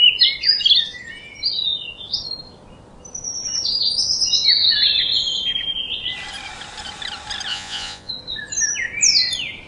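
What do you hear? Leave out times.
Birds chirping, many short, varied high calls overlapping one another.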